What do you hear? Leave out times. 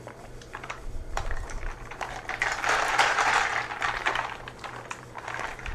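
Soft sipping and breathing while drinking from a plastic straw tumbler.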